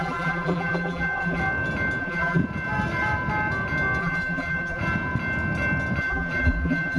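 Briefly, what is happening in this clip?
Vintage PCC streetcar ride noise.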